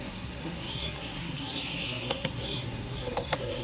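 Low steady room noise with faint high chirps in the background, and two or three sharp clicks about two and a half and three and a half seconds in, most likely a computer mouse being clicked.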